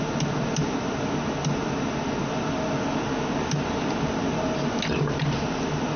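Scattered computer mouse clicks, single ones every second or so with a small cluster near the end, over a faint steady low hum.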